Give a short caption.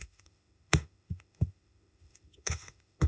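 Pink slime being pressed and pulled on a paper plate with fingers and a metal spoon.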